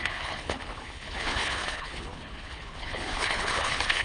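Dry bankside grass rustling and brushing close to the microphone as a hand reaches down through it, swelling twice, with a few faint clicks.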